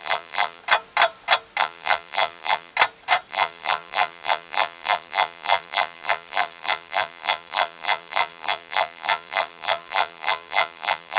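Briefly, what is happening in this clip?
A clock ticking steadily in quick, even ticks, with a faint steady hum under it.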